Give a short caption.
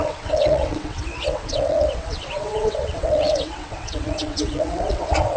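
Dove cooing faintly.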